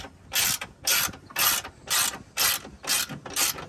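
Hand ratchet wrench clicking in short back-and-forth strokes, about two a second, as it runs the mirror's mounting nuts down to snug.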